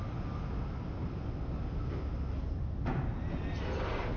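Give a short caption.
Ship's engines and deck machinery running: a loud, steady low rumble with rattling and clatter over it.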